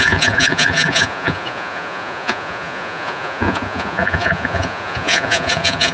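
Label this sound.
ratchet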